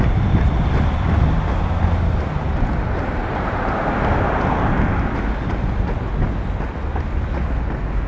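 Road traffic noise, with a car passing that swells and fades about three and a half to five and a half seconds in, over a low steady rumble.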